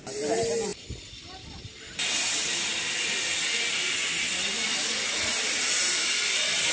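A brief voice, then a steady hiss that starts suddenly about one and a half seconds in and carries on evenly, with faint voices beneath it.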